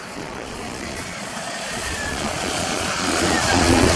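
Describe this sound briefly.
Road traffic passing close by on a wet street.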